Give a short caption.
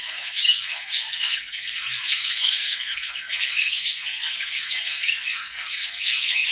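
Budgerigars chattering, a dense, unbroken stream of overlapping chirps and squawks.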